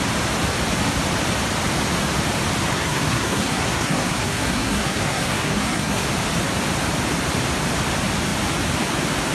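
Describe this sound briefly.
Running water of the Mississippi River: a steady, dense rush of water noise that does not change.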